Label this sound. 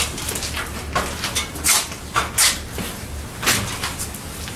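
wood knocks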